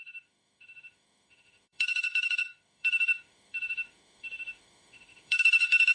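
Smartphone alarm ringing: short bursts of rapid high-pitched beeps repeating about every two-thirds of a second. It jumps suddenly louder about two seconds in and again near the end.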